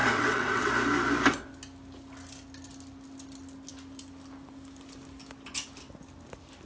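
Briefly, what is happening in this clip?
Winch motor running steadily.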